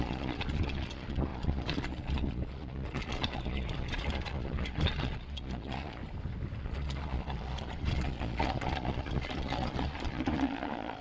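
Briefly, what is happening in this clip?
Downhill mountain bike running fast over a rough dirt forest trail: tyres on dirt and roots with a steady clatter of knocks and rattles from the bike. Wind buffets the microphone as a low rumble.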